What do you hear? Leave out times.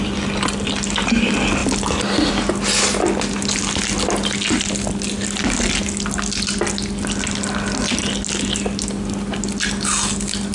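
Close-miked wet chewing and mouth smacking from people eating rice with kadhi by hand, with many small sticky clicks.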